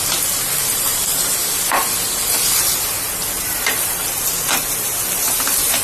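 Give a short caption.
Marinated chicken pieces sizzling in hot oil in a kadhai as a wooden spatula stirs them over a high flame.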